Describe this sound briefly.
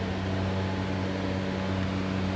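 Steady low machine hum, even and unchanging, of the kind an air conditioner or fan makes.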